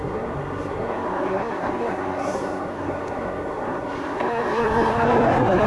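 Steady wind rushing over the microphone with sea waves washing, growing louder near the end.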